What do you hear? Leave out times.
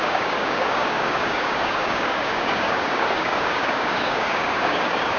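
Mountain creek water flowing: a soft, steady rush with small scattered splashes.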